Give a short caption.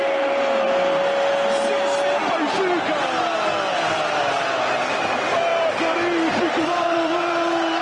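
A large football stadium crowd cheering and singing in celebration of a goal, many voices overlapping with shouts that fall in pitch.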